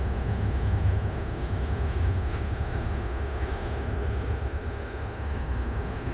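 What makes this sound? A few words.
insects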